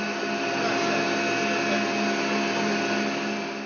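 Gas-fired boiler-house machinery running: a loud, steady drone with several constant hum tones. It fades out at the very end.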